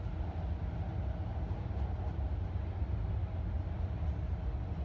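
Hong Kong MTR metro train running between stations, heard from inside the passenger carriage as a steady low rumble.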